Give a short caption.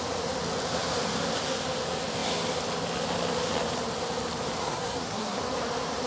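A honey bee swarm buzzing: the steady hum of many bees flying around the cluster.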